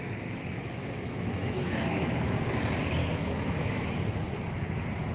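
A steady droning noise, like a running engine, that grows louder about one and a half seconds in, with a hissy swell riding on top.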